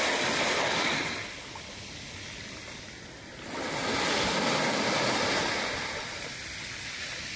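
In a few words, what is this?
sea waves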